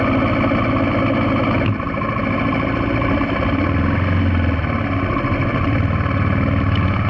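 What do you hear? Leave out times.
Yamaha TW200's single-cylinder four-stroke engine running at low speed.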